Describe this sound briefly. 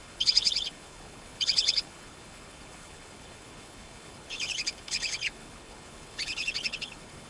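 Barn owl calls.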